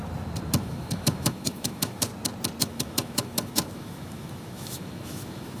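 Fishing reel clicking in a quick, even run of about five clicks a second, stopping about three and a half seconds in, over a low steady hum.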